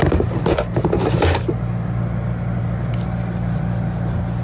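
A quick run of rustles, knocks and clicks for about the first second and a half, then only a steady low hum.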